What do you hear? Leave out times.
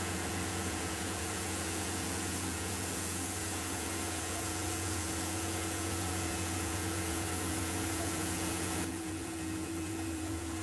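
Tormach PCNC 1100 CNC mill running its spindle with a steady whine.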